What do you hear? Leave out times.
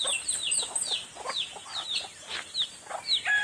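Chicks peeping rapidly and without pause.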